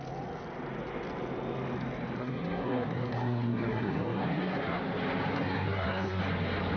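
Airbus A400M's four turboprop engines and eight-bladed propellers droning loudly as the transport passes low overhead. The sound grows louder over the first few seconds, and the drone drops in pitch about five seconds in as the aircraft goes past.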